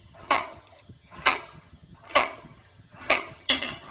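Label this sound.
metal clank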